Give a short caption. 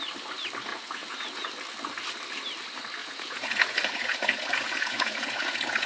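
Water trickling and splashing, growing steadily louder over the half minute, with scattered clicks.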